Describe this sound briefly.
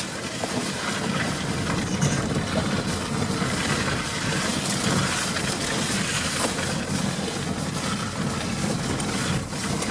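Vehicle engine and tyres heard from inside the cabin, a steady low rumble with a faint constant hum, driving over a rutted snowy track.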